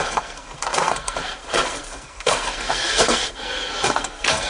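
Footsteps crunching on the loose gravel and rock floor of a mine tunnel, a step roughly every second.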